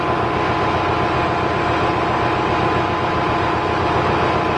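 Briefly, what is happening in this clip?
Steady, loud drone of running machinery in a ship's engine room: a dense noise with several steady whining tones, unchanging throughout.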